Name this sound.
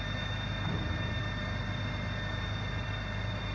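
crane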